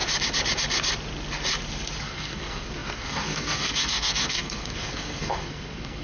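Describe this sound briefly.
A crumpled paper tissue rubbed briskly back and forth over a paper strip on a card tag, pressing the glued strip flat.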